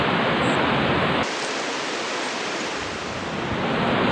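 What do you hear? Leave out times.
Steady rushing noise of a flowing river at the bank.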